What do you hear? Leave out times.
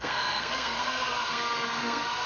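Small personal blender running as it blends a banana and milk smoothie, with a steady motor whine. A few knocks come first.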